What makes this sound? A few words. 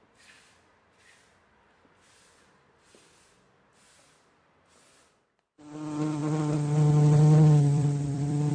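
fly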